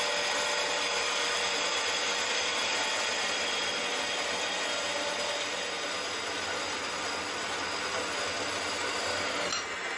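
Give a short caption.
Epple BS 125 GS metal band saw running and cutting through metal.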